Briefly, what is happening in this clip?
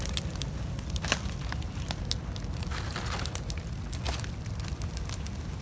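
Bonfire of dry palm fronds and branches crackling and popping, with four louder bouts of dry rustling and crunching as dry palm fronds are dragged and thrown onto the fire.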